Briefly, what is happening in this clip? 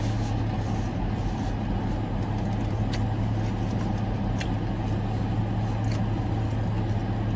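Steady low hum of a parked Dodge Challenger idling, heard from inside the cabin, with a few faint chewing clicks.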